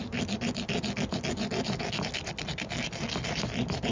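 A piece of quahog shell rubbed back and forth on a granite stone, a run of quick, even scraping strokes. The stone is grinding the rough outer rind off the shell to smooth it, like sanding.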